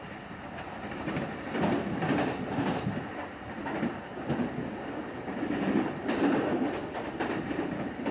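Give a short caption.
Kintetsu electric train running, heard from inside the car: steady running noise with wheel clickety-clack.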